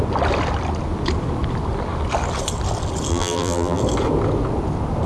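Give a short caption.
Hooked largemouth bass splashing and thrashing at the water's surface as it is pulled to the bank and grabbed by hand.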